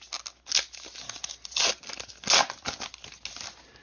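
Foil wrapper of a trading-card pack being torn open and crumpled by hand: several sharp crinkling rips, the loudest about two and a half seconds in.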